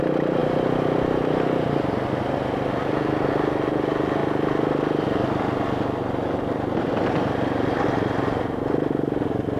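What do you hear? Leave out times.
Honda Bros 160's single-cylinder engine running at a steady road speed on a gravel road, with wind and tyre noise.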